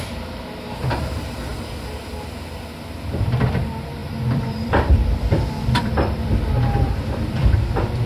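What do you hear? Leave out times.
Seibu Tamako Line electric commuter train (set 263F) heard from inside.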